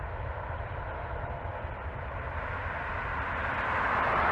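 Jet engine noise from a Boeing 787-9 rolling on the runway: a steady rush that swells to its loudest near the end.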